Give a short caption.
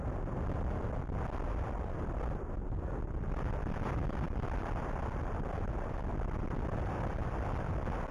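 Loud, steady wind buffeting on a cyclist's action-camera microphone while riding a road bike at speed.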